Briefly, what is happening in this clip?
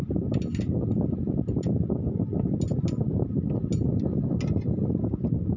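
A combination wrench clinks against the camshaft bearing-cap bolts as a camshaft is bolted down onto an open cylinder head. The clinks are sharp and irregular, some in quick little clusters, over a steady low background rumble.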